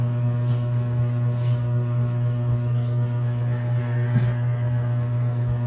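Steady electrical hum: a constant low drone with a ladder of evenly spaced overtones above it, and a few faint ticks.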